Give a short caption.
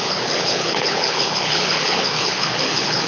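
Steady, high-pitched insect chorus with a rapid, even pulse, with a few sharp ticks over it.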